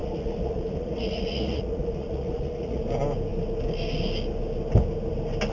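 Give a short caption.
Fishing boat's engine running steadily, heard as a low rumble with a steady hum.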